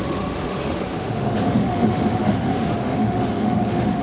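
EMD GP9 diesel locomotive heard from inside its cab while under way: its 16-cylinder 567 engine runs steadily, with wheel-on-rail noise and a thin steady whine that steps up in pitch about a second in. A single knock sounds near the end.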